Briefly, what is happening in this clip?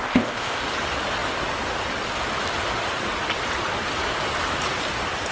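Fast river current rushing steadily past a steep bank.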